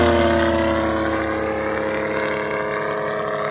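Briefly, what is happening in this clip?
Subaru 3.3-litre flat-six engine and pusher propeller of a Cozy Mark IV RG canard aircraft in flight, making two flybys. In the first, the engine note slowly drops in pitch as the aircraft draws away.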